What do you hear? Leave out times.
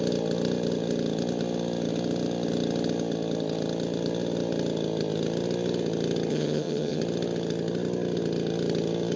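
A 52cc two-stroke chainsaw with a 22-inch bar cuts through a large log at full throttle, its pitch dipping and recovering again and again as the chain bites under load.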